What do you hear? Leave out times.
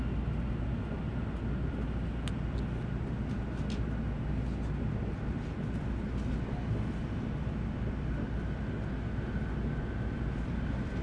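Shinkansen bullet train running at speed, heard from inside the passenger cabin.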